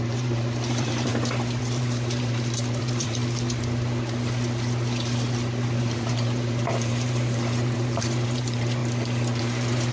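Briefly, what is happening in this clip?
Soft, wet patting and squishing of hands rubbing ground black pepper into a boiled pork leg on a wooden board, with a few sharp clicks, over a steady low hum.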